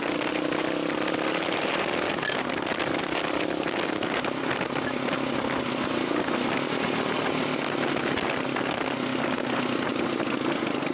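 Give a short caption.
Suzuki SP250's single-cylinder engine running under way, with wind rushing over the microphone.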